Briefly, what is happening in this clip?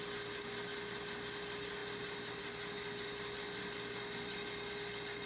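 Bandsaw running with a steady hum.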